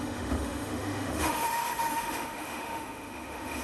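Meat band saw running, its blade cutting through the bone of a cow's leg. A steady whine rises over the motor hum about one and a half seconds in, while the blade is in the bone, and falls away near the end.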